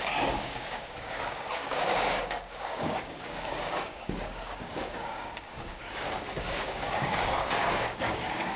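Clothing and body scraping and rustling against cave rock as a person squeezes down through a tight passage, with a few sharp knocks, heaviest around the middle and near the end.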